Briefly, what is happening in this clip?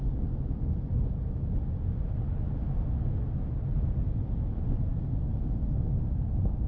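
Steady low rumble of wind on the microphone and rolling road noise from a velomobile in motion.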